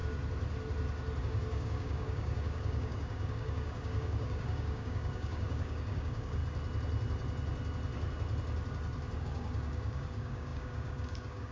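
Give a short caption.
Hakone Tozan Railway 'Allegra' electric train pulling away: a steady low rumble of motors and wheels with a constant whine.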